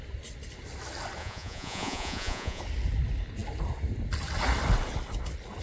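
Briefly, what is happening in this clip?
Wind buffeting the microphone over the wash of small waves on a beach.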